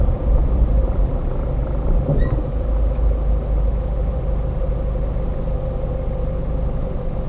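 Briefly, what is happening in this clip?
Car heard from inside the cabin: engine and road rumble as the car slows to a stop.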